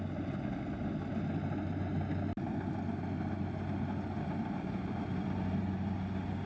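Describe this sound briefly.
Kubota combine harvester's diesel engine and machinery running steadily.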